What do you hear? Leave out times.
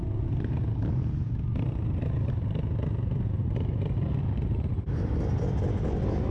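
Dirt bike engine running under way, its pitch rising and falling again and again as the rider revs and shifts through the gears, with other dirt bikes and ATVs running close by.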